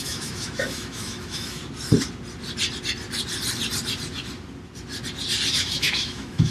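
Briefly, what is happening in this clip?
Crayons rubbed on their sides across construction paper, a faint scratchy rasp in uneven strokes of shading, with a few light knocks against the table.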